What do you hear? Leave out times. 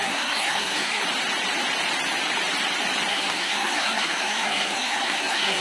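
Shallow rocky stream rushing steadily, with water spilling through a low barrier of ferns and sticks.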